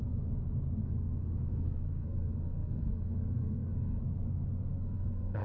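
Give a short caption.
Turbocharged 1.6-litre four-cylinder of a stage 2-tuned 2007 Mini Cooper S (R56) with a Remus exhaust, driving. It drones steadily heard from inside the cabin.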